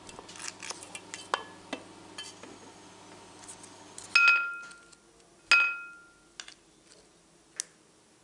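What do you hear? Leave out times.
Wooden chopsticks clicking and tapping against dishes and a bento box.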